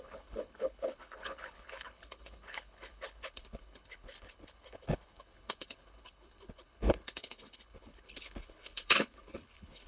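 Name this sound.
sieve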